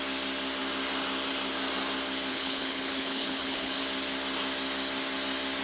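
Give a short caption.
Cecotec HidroBoost 1600 electric pressure washer running: the water jet hisses against stone paving over the steady hum of the pump motor.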